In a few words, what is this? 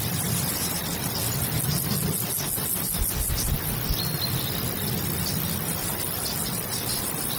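insect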